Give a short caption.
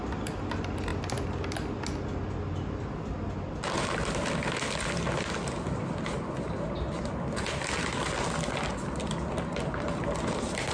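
Plastic food packaging crinkling and crackling as a frozen corn dog's wrapper is pulled and torn open.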